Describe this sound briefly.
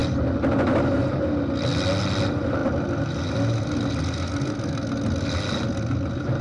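Demolition derby car's V8 engine running loud through short open exhaust stacks that stick straight up through the hood, revving up and falling back again and again as the car manoeuvres.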